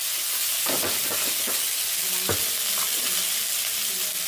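Oil and spice paste sizzling in a metal kadhai, with a metal spatula stirring and scraping against the pan. A few sharp knocks of the spatula on the pan come between about one and two and a half seconds in.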